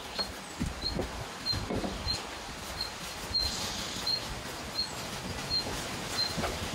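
A paintbrush scuffing and tapping as it spreads finish over charred wood, in soft irregular strokes. Behind it, a short high chirp at one pitch repeats steadily, about three times every two seconds.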